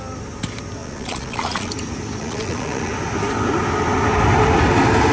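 A motor vehicle approaching along the road, its engine and tyre noise growing steadily louder toward the end.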